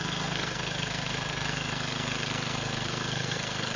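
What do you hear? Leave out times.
Diesel power weeder (MY-673D) running under load, its small single-cylinder diesel engine chugging steadily as the rotary tines churn through soil.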